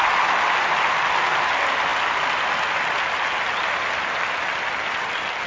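Baseball stadium crowd applauding, gradually dying away.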